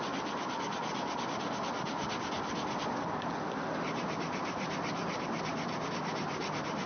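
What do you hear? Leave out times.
Winsor & Newton coloured pencil rubbing on ordinary paper in quick back-and-forth strokes, laying flat swatches of colour.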